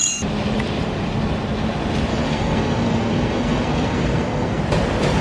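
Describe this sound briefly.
Electric trams passing at close range: a steady rumble of steel wheels on rail with high-pitched wheel squeal.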